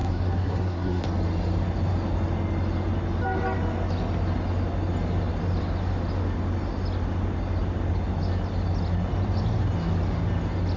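A short, distant horn toot about three and a half seconds in, over a steady low rumble.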